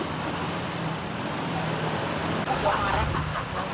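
Road traffic going by: a steady engine hum from a passing motor vehicle over a broad road noise, with a voice coming in near the end.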